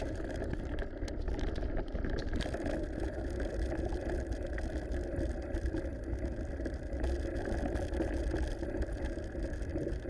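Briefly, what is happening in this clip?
Steady rumble of wind on the microphone and mountain-bike tyres rolling over a gravel track, with scattered short clicks and rattles from the bike.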